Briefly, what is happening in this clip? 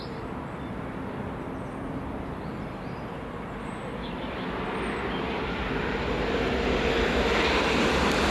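A train approaching on the main line.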